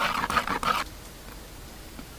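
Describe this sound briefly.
Metal tongs stirring a thin batter in a coconut-shell bowl.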